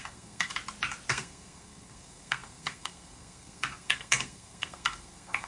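Typing on a computer keyboard: sharp key clicks in short irregular runs, with brief pauses between.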